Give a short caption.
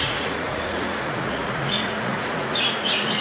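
Many caged budgerigars chattering and chirping at once, a continuous overlapping mix of warbles and squawks. A steady low hum runs underneath.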